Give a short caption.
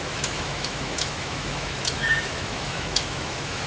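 Light, sharp clicks from hands and tools working at a car's steering wheel hub.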